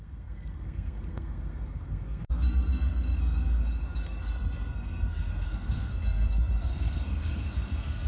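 A lone diesel locomotive rumbling as it approaches. From about two seconds in, a grade-crossing bell rings in quick, regular strokes over the rumble.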